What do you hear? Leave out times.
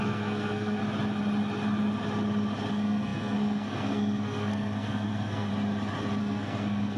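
Caterpillar D6R XL crawler bulldozer's diesel engine running steadily as the machine moves over the fresh dirt, a constant low drone.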